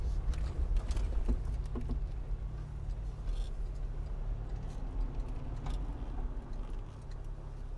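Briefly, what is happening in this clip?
Car driving along at steady speed: a continuous low road and engine rumble, with a few faint clicks.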